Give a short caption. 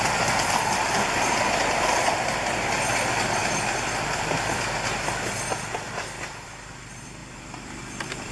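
Mardyke Hymek miniature ride-on locomotive running along the track, its small engine running steadily with a mower-like note.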